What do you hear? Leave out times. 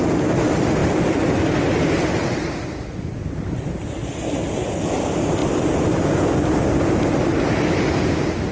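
Sea surf washing onto a beach, the rushing noise swelling and easing as the waves come in, with wind buffeting the microphone.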